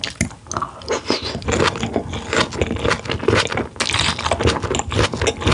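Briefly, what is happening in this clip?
Close-miked mouth sounds of a person chewing grilled mullet gizzard: a dense, steady run of crunching chews.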